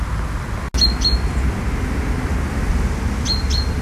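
A small bird chirping twice, two short high chirps each time, once about a second in and again near the end, over a low steady rumble.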